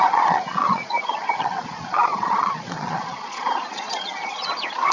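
A flock of sandhill cranes calling, overlapping rattling calls in repeated bursts. A small bird adds a few high chirps from about three and a half seconds in.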